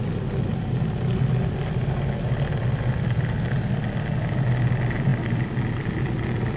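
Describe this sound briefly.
N-scale model freight train, double-headed by two Minitrix V160 diesel locomotives, running past on the track with a steady rumble that swells a little and eases again.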